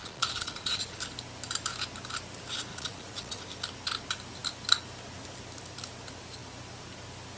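Broken porcelain pieces clicking and grating lightly against each other as they are fitted together dry: a string of faint small clicks that stops about four and a half seconds in, over a low steady hum.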